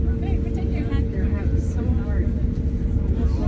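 Waterfront ambience dominated by a heavy, uneven low rumble of wind on the microphone, with people's voices talking in the background and a faint steady hum.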